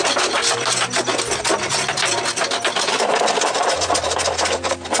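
Hand-held blocks rubbed back and forth over the surface of a palm-wood log hull, a fast run of dry scraping strokes as the wood is smoothed by hand.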